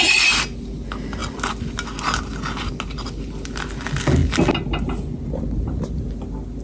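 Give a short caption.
Knife and fork cutting a folded quesadilla on a flat pan: metal scraping and clicking against the pan.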